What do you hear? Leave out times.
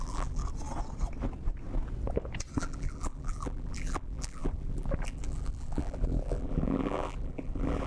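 A person biting and chewing powdery freezer frost: a dense, unbroken run of crisp crunches and crackles that stays steady and loud throughout.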